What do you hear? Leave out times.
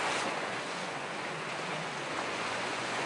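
Ocean surf breaking in rough water, with wind buffeting the microphone and several louder wave crashes.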